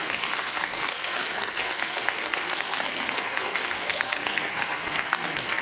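An audience of many people applauding steadily: a dense, even patter of hand claps.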